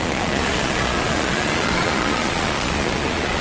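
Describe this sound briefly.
Loud, steady din of an indoor waterpark hall: water noise and the hubbub of a pool full of swimmers, echoing together into one even wash.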